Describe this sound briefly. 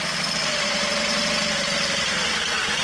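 Cordless drill boring holes into the bottom of a bicycle's bottom bracket shell.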